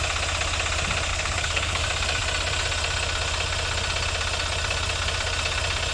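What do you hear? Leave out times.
Sonalika tractor's diesel engine running at a steady speed, a low, even drone that does not change.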